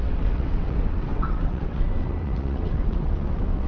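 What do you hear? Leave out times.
Road traffic on a busy city street: vehicle engines running steadily with a strong low rumble.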